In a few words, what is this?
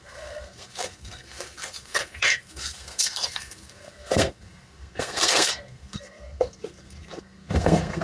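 cling film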